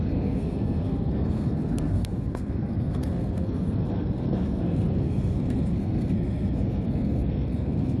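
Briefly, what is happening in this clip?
Steady low roar of an Airbus A320-family airliner's engines and airflow, heard from inside the cabin at a window seat during the descent to landing.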